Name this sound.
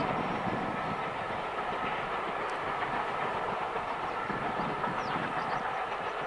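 steam train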